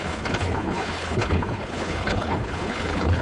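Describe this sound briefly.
A dragon boat crew paddling hard in unison.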